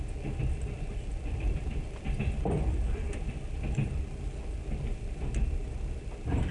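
Passenger train running, a steady low rumble of wheels on track heard from inside the carriage, with a few short knocks, the sharpest right at the start.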